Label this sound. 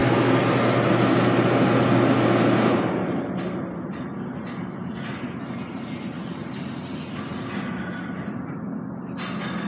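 ventilation hum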